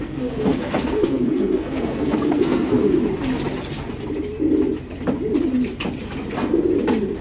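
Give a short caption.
A group of domestic pigeons cooing together, a dense, unbroken chorus of overlapping low coos, with scattered light clicks.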